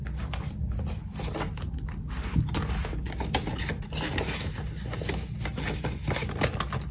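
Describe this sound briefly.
Paper banknotes being handled and counted out by hand: an irregular run of soft paper rustles and small clicks.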